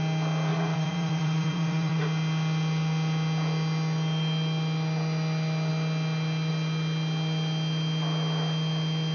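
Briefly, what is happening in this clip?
Small homemade PCB milling machine running: its motors give a steady hum with thin, higher steady whines above it, and faint short scraping noises come and go.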